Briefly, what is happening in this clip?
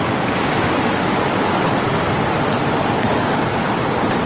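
Steady outdoor background noise like distant traffic.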